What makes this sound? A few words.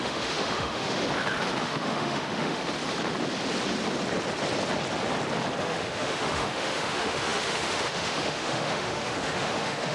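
wind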